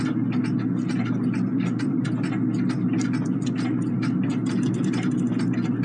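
Brass strike train of a clock movement running slowly under a finger, with no fly fan fitted: many small, irregular, rapid clicks of gear teeth and count levers as it counts, over a steady low hum.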